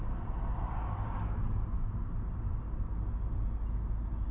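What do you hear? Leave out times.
Steady road and engine noise of a Ford car driving along, heard from inside the cabin.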